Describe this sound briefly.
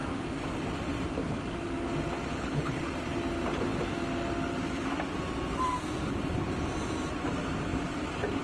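Mahindra Earthmaster SX90 backhoe loader's diesel engine running steadily under load while the backhoe digs and swings.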